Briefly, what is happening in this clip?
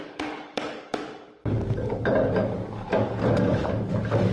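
Leather being rubbed and pressed down by hand onto a boot's bottom.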